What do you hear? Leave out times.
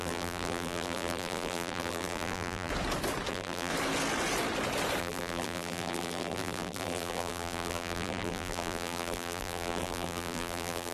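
Dense, continuous automatic gunfire from several rifles and machine guns firing at once, with no break in the shooting.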